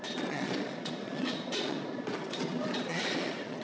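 A gym leg extension machine in use: continuous rattling and clanking, with irregular knocks.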